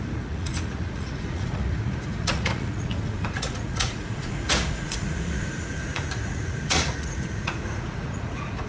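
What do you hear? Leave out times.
Scattered sharp clicks and taps, about a dozen at irregular intervals, from hands handling plastic and metal parts inside a partly disassembled HP LaserJet Pro 400 M425 laser printer, over a low steady background hum.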